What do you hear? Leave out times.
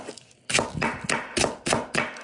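Knife chopping food on a cutting board.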